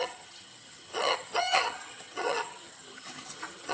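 Chickens calling: several short clucks and one longer two-part call about a second in.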